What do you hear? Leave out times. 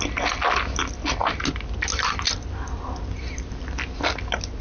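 Close-miked mouth sounds of eating noodles in spicy crab marinade: slurping and chewing, with wet smacks and sharp clicks in irregular bursts.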